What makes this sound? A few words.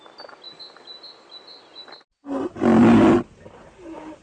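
animal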